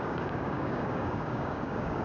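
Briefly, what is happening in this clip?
Steady city traffic noise of scooters, motorbikes and cars, heard from a moving vehicle.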